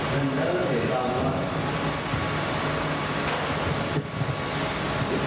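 A steady mechanical drone with a low hum, like a small engine running, and a faint voice about half a second in.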